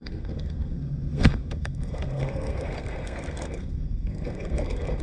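Wind rumbling on the microphone while a hand works a baitcasting rod and reel. There is one sharp click about a second in, followed by light, irregular ticking from the reel.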